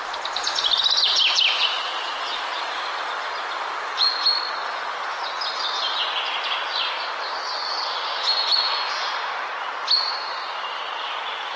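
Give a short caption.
Birds chirping and calling over a steady background hiss.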